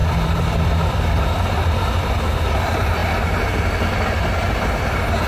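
Handheld electric heat gun running, its blower giving a steady hiss and hum while it shrinks heat-shrink tubing over a wire joint.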